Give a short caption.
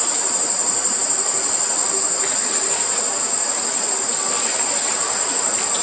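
Insects in the forest shrilling steadily at one high pitch, unbroken throughout.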